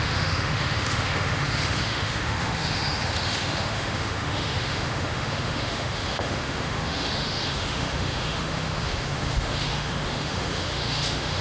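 Outdoor ambience: a steady low rumble under high chirps that come back about once a second, with two sharp clicks.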